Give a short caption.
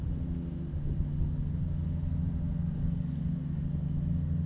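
A motor vehicle engine idling.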